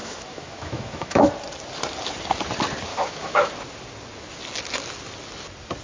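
Wooden knocks from logs being handled and stacked into a log wall: one loud sharp knock about a second in, then a scatter of lighter knocks and clunks.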